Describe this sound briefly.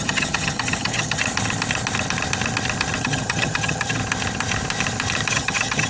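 Bassett-Lowke model Burrell traction engine running fast, its piston, crosshead and crank making a rapid, even clatter over a steady hiss of exhaust.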